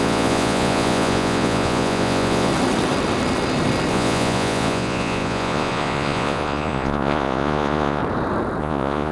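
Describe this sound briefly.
Radian motor-glider's electric motor and propeller running steadily with a high whine, over heavy wind rush at the airframe-mounted camera.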